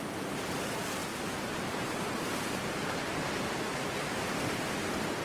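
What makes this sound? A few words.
lake waves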